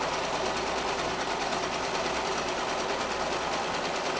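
Brother sewing machine running steadily at speed, its needle stitching through canvas.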